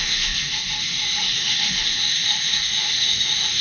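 A steady, dense chorus of night insects chirring, with a faint low note repeating about three times a second underneath.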